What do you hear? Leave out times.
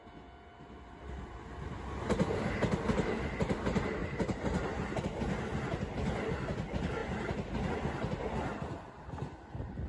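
Keisei electric train passing over a level crossing at close range.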